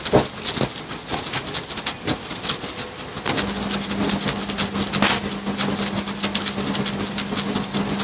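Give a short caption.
Guinea pigs crunching dry pellets from a bowl.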